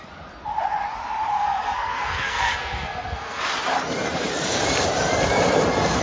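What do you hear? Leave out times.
Electric-powered rally car running.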